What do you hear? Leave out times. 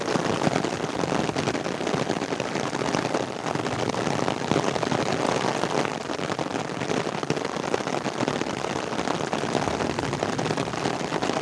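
Heavy rain falling steadily: a dense, even patter of drops that holds without let-up.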